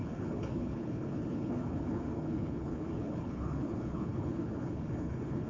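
Steady low hum and rumble with no distinct events, only a faint click about a second in.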